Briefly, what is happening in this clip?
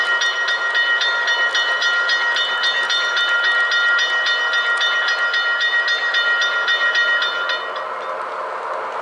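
A model railroad locomotive running on the layout.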